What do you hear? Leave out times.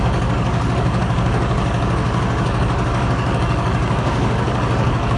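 Machinery of a thermobonded felt production line running at a constant speed, a steady drone with a strong low hum and a few fixed higher tones over an even mechanical noise.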